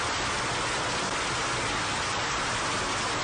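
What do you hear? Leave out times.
Heavy rain and hail falling steadily, an even, unbroken hiss.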